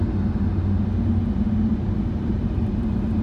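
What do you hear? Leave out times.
Car driving at highway speed, a steady drone of road and engine noise heard from inside the vehicle.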